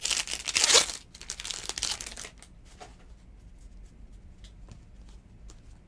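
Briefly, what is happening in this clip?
Soft clicks of baseball cards being flipped through by hand.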